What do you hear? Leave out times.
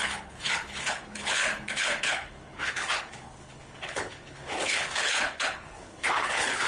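Steel mason's trowel scraping and spreading cement mortar on brickwork, in irregular short strokes with the odd sharper scrape or clink of the metal blade.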